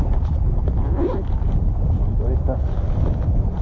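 Wind buffeting the microphone: a steady, loud low rumble, with brief faint snatches of a voice.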